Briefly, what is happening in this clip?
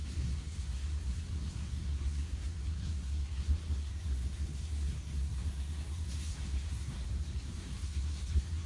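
Freight train of loaded tank cars rolling steadily past on the rails, a constant low rumble. A few short high-pitched wheel squeaks are spread through it.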